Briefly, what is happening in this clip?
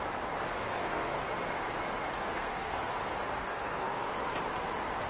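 A steady, high-pitched chorus of insects, its level swelling a little a couple of times, over a low, even background hiss.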